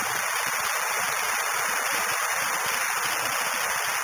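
Audience applauding in a large hall, a steady dense wash of clapping at the close of a speech.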